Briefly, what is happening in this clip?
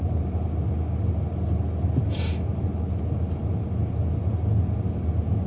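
BNSF double-stack intermodal freight train rolling past, a steady low rumble heard through a closed window.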